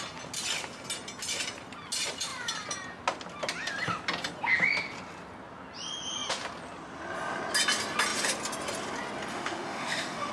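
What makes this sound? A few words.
metal clinking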